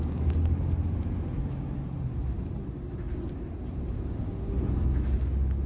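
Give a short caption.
Volvo B11RT coach's 11-litre six-cylinder diesel engine heard from inside the coach while it drives, over a steady low rumble. The engine note rises and drops several times as the I-shift gearbox changes gear.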